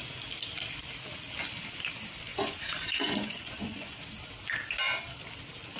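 Deep-fried whole potatoes sizzling in hot oil in a kadhai while a metal slotted skimmer scoops them out. The skimmer clinks against the pan several times, loudest about three and four and a half seconds in.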